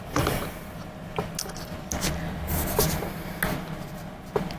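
Light clicks, taps and rustles of hands and fingernails moving right next to the camera's microphone, with about five sharp taps scattered among them.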